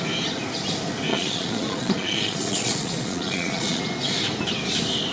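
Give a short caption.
Many short, high chirps from birds repeating over steady outdoor background noise with a faint constant hum.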